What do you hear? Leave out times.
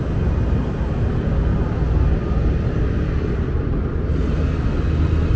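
Steady low rumble of outdoor city ambience, with no distinct events standing out.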